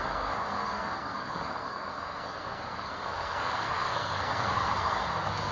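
Outdoor background sound: a steady hiss with insects chirping in an even rhythm, a few chirps a second.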